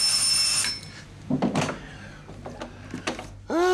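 Electric doorbell ringing once, loud and steady for about a second, as its wall button is pressed. A few short clicks and knocks follow.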